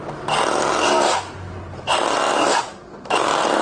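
Bosch GBH 187-LI cordless 2.4-joule SDS-plus rotary hammer in hammer-only mode, chiselling concrete in short runs: three bursts of hammering about a second long, with brief pauses between them.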